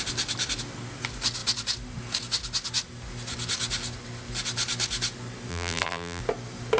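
Stiff-bristled brush scrubbing a laptop LCD's circuit board in quick back-and-forth strokes, cleaning off flux after soldering. The scrubbing comes in about six bursts of half a second to a second, with short pauses, and stops about five and a half seconds in, leaving a few light clicks over a steady low hum.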